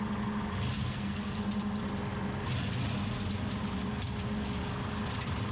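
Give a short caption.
Diesel tractor engine running steadily under load, driving a PTO-powered rotary cutter (brush hog) that chops through dry brush and small saplings.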